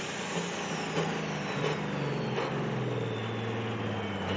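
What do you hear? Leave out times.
Turbocharged diesel engine of a John Deere pulling tractor running at full throttle under load on the sled.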